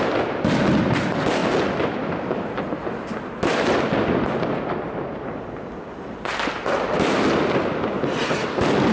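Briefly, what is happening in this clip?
Fireworks going off.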